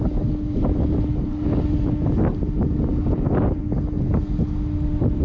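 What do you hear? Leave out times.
Wind buffeting the microphone.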